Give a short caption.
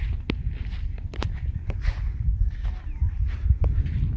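Footsteps on grass.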